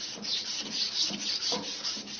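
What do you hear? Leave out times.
A strip of emery cloth pulled back and forth around the rusty steel shaft of a Hartzell vaneaxial fan, rasping in quick, even strokes as it scrubs rust off the shaft.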